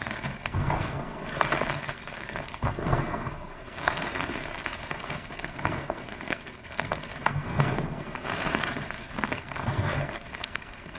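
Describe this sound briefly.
Blocks of pasted gym chalk being crushed and crumbled: continuous irregular crunching and crackling.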